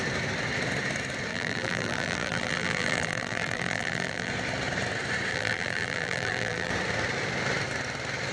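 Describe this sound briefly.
Diesel engine machinery running steadily and loudly, from an engine-driven laterite block cutting machine and a Cat 424B backhoe loader close by.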